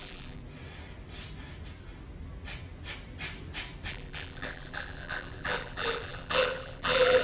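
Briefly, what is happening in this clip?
Kapalbhati yoga breathing: a deep breath in through the nose.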